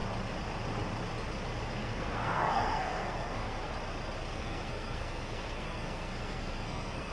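Steady background noise of motor vehicles while engine oil is poured from a plastic jug through a funnel, with a brief rushing swell about two seconds in.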